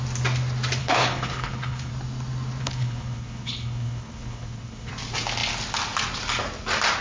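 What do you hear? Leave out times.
Irregular footsteps crunching and knocking on a gritty, debris-covered floor in an empty building. They come in two spells.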